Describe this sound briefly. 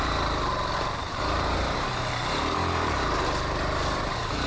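Motorcycle engine running under load while being ridden over a rough off-road track, its note rising and falling as the throttle is worked.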